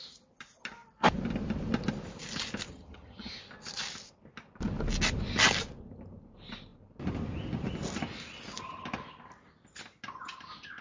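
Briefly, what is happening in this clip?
Potato being peeled and sliced against a boti's curved iron blade: repeated scraping and sharp clicks as the blade shaves and cuts through the tuber, with a few stretches of low rumble. Birds chirp faintly in the background.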